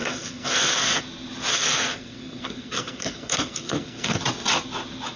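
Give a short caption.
A cardboard shipping box being handled and opened by hand, with scattered clicks, taps and scrapes on the cardboard.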